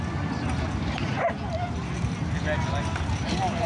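A dog barks once, short and loud, about one and a half seconds in, over outdoor background noise and faint voices.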